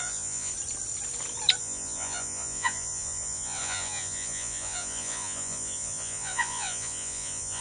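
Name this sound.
insects and birds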